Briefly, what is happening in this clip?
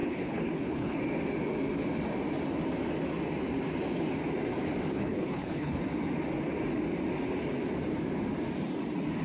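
PKP EU07 electric locomotive and its passenger coaches rolling in along the platform.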